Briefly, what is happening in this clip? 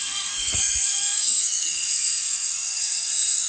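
Servo motors of a UBTECH UKIT Intermediate robot bulldozer whining steadily as they drive it backwards and forwards.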